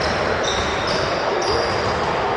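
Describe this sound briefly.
Basketballs bouncing on a hardwood gym floor amid a steady hall din.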